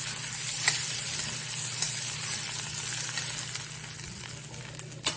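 Butter sizzling in a cast-iron kadai with bay leaves frying in it, stirred with a metal spoon that clicks lightly against the pan a few times. The sizzle fades toward the end.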